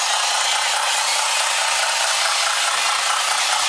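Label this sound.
RC motor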